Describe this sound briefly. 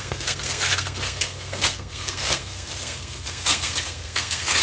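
Rustling and crinkling from material being handled, coming in irregular surges.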